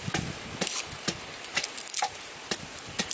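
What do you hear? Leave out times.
Garlic cloves being peeled by hand: irregular sharp clicks and crackles of dry, papery skin as the cloves are prised apart.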